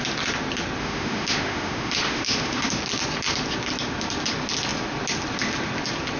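Hands working the small pieces of a DIY Japanese candy kit: scattered, irregular small clicks and crinkles.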